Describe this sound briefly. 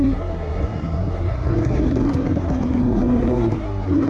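Enduro dirt bike engine working hard over rough ground, revving up and dropping back again and again as the throttle is opened and shut.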